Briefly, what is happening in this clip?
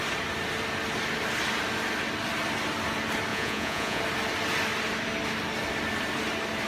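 Automatic horizontal cardboard baler running.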